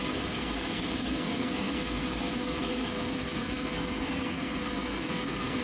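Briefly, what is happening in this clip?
Steady jet aircraft turbine noise: an even rush with a thin high-pitched whine, unchanging throughout.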